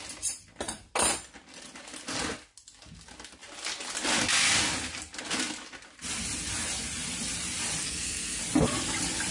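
Scissors snip open a plastic bag of frozen corn, and the frozen kernels are poured rattling into a plastic colander. Then a kitchen faucet runs steadily into a stainless steel sink over the colander, thawing the corn with hot water, with a single knock partway through.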